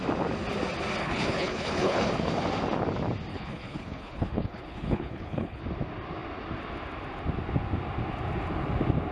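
Airbus A320neo's Pratt & Whitney PW1100G geared turbofan engines at takeoff thrust: a loud rushing jet noise during the takeoff roll, dropping about three seconds in to a lower, duller rumble as the airliner climbs away. Irregular low thumps of wind on the microphone run through the later part.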